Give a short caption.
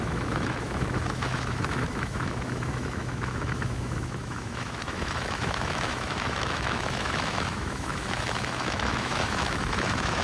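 Motorboat under way: a steady rush of churning wake and spray, with wind on the microphone.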